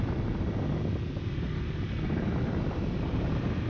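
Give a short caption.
Wind rushing over the microphone of a moving Honda CB150X motorcycle, with the motorcycle's running engine under it; the noise is loud and steady throughout.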